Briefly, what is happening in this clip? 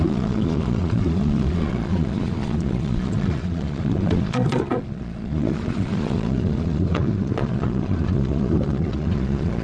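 Inflatable fishing boat's engine running with a steady low hum.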